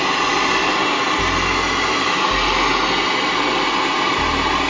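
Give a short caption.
Brazing torch flame hissing steadily as it heats a copper pipe joint on an air-conditioner compressor.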